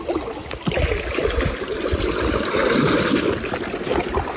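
Seawater sloshing and trickling against shoreline rocks, with wind buffeting the microphone and clothing rustling against it.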